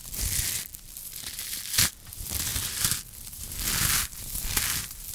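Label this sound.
soap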